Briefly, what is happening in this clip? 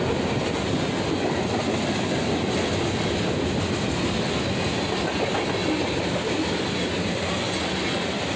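Freight train cars (tank cars, covered hoppers and a gondola) rolling past close by, with a steady loud noise of steel wheels on rail.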